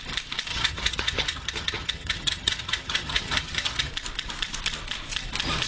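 Airsoft guns firing in rapid, irregular strings of sharp clicking shots, several a second, over a steady low hum. The shots stop shortly before the end.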